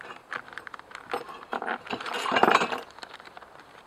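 Small metal hardware clinking and rattling as a bag of parts is handled, with scattered clicks and a longer, louder rattle about two seconds in.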